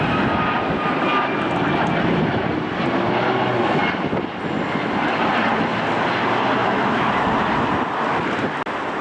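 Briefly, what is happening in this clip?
Jet airliner engines at takeoff power, a loud steady rush.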